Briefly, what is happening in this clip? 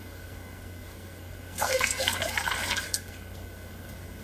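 Milk poured from a cup into a saucepan.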